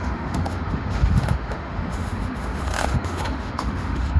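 A picture book's paper page being turned by hand: a few short rustles, scrapes and clicks over a steady low rumble.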